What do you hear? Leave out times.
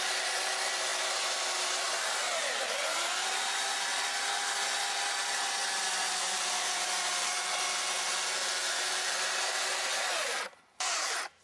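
Stihl electric chainsaw running and cutting along a round log, its motor whine dipping in pitch now and then.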